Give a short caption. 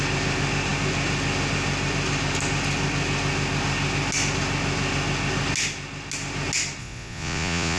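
Plastic modular rocker switches being snapped on and off by hand: about twenty sharp clicks in quick clusters.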